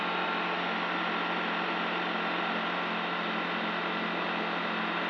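Skyranger Swift 2 microlight's 100-horsepower engine and propeller running at climb power, heard from inside the cockpit as a steady drone.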